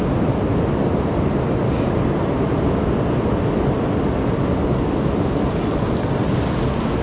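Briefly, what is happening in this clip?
Steady rush of fast river water around a wading angler, with wind buffeting the microphone.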